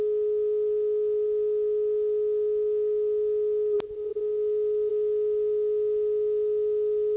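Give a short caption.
Broadcast line-up test tone: a single steady pitch sent with colour bars so that receiving sites can check that the feed's sound is coming through.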